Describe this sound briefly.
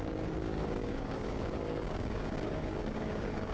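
Aprilia RS660's parallel-twin engine running at a steady highway cruise, its pitch drifting gently up and down, with heavy wind noise on the microphone.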